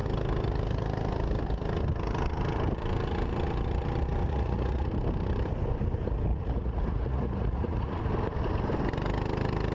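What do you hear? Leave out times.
Onboard sound of a racing kart's small engine running continuously, its pitch rising and falling with the throttle.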